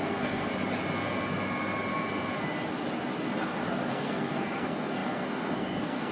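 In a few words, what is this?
CNC router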